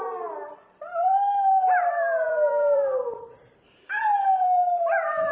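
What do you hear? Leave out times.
Corgi puppy howling: long, high howls that each slide down in pitch, one after another.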